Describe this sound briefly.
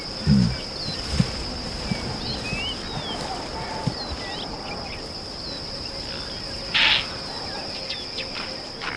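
Savanna ambience: a steady, high-pitched insect drone with a few short chirps scattered over it.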